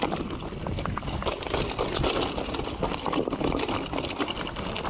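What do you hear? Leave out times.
Mountain bike riding over a loose, rocky trail: a continuous clatter of tyres on stones and the bike rattling over the rocks.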